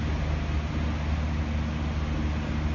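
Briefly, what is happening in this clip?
Light high-wing airplane's piston engine and propeller running at a steady drone, heard from inside the cabin, with a constant hiss of rushing air.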